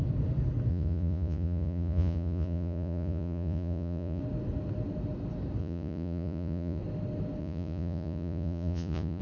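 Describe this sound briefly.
Airbus A320 landing rollout heard inside the cabin.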